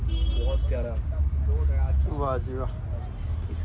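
Men talking in short phrases over a steady low rumble.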